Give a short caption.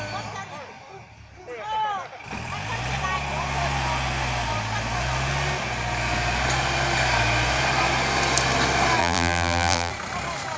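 Kubota L5018 tractor's diesel engine running under load as it grades soil.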